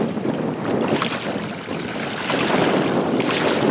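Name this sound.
wind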